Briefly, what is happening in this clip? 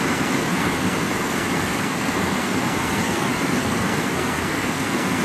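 Mountain-stream cascade of white water pouring down steep rock slabs: a loud, steady rush that does not change.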